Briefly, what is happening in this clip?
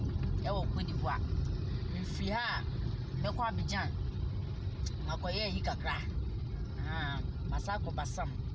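Steady low rumble of road and engine noise inside a moving car's cabin, with a person's voice speaking in short phrases over it.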